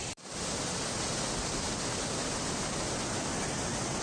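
Steady, loud rushing noise with no distinct tones, briefly cut off about a third of a second in.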